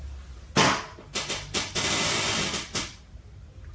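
Handling noise close to the microphone: a sharp knock about three-quarters of a second in, a few quick clicks, then a second-long rustle and one more click, as a phone and its cable are handled.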